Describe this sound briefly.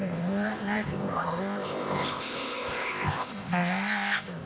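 Drift cars going round the circuit, engines revving up and down repeatedly as the throttle is worked through the corners, over a steady low drone.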